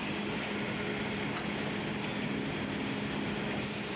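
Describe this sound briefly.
Aluminium can palletizer and conveyor line running: a loud, steady mechanical clatter of machinery and empty cans, with a low hum.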